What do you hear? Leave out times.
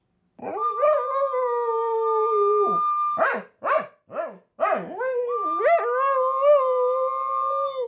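A Borador (Border Collie–Labrador cross) howling along to a recorder. The recorder holds steady notes while the dog's long howls slide down in pitch beneath them, in several long stretches with short silent gaps between.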